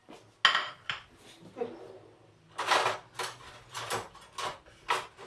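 A plate set down on a kitchen countertop with a single clack, then metal cutlery clinking and rattling in an open kitchen drawer as it is rummaged through for a knife.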